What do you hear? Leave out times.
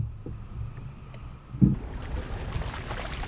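Three sharp knocks on a plastic sit-on-top fishing kayak as gear is handled aboard.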